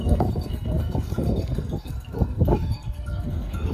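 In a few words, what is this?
goats and sheep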